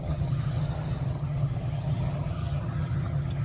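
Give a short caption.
A motorcycle's engine running on the road below, its pitch sliding up and down as it rides through the bends.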